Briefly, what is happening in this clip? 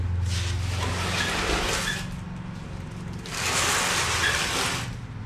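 Honda D16 short block on a wooden board dragged across a concrete floor.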